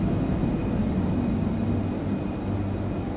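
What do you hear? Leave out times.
Light-rail tram at an underground station platform: a steady hum of its motors and running gear with a constant low drone.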